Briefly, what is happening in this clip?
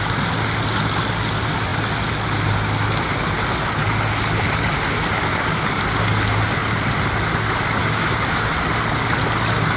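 Muddy field water pouring steadily over a bamboo-slat mat fish trap, a continuous rushing trickle.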